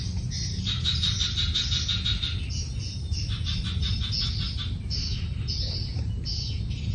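Chirring animal calls in short repeated bouts, each a rapid string of pulses, over a steady low rumble.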